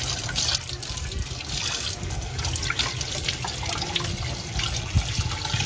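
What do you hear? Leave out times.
Tap water running steadily onto a plastic washing machine lint filter and splashing off its mesh into the sink as the dust is rinsed out.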